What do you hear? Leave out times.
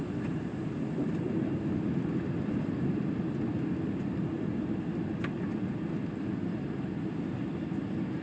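Cabin noise of a Boeing 757 landing, heard at a window seat over the wing.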